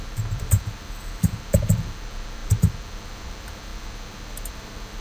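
Scattered light clicks of computer keyboard keys and a mouse button, a few at a time and irregularly spaced, mostly in the first three seconds.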